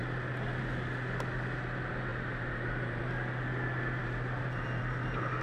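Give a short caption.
Simulated diesel truck engine from an RC scale semi truck's sound module, running steadily as the model drives slowly. It plays over a constant hall hum.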